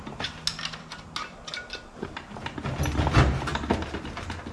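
Hand tools clicking and clinking against the metal pump assembly of a 48RE automatic transmission as it is worked at a bench. A heavier low knock comes about three and a half seconds in.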